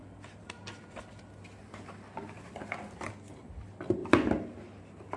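Paper and cardboard packaging of a TV box being handled: light rustling, scraping and small clicks, busier in the second half, with one louder knock of cardboard about four seconds in.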